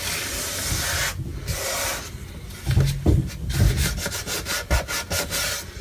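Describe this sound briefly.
Hands rubbing and smoothing an adhesive silk-screen transfer down onto a glass pane to press out air bubbles, in irregular strokes with short pauses between them.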